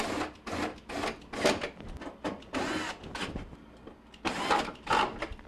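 Cordless drill/driver running in a series of short bursts, with brief pauses between runs, as it drives quarter-inch screws into the corners of a refrigerator's plastic freezer back panel.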